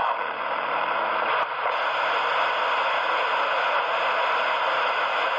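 Steady static hiss from a CB radio's speaker, with no voice on the channel.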